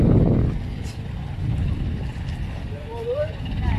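Steady low rumble aboard a boat at sea, louder in the first second, with faint voices in the last second.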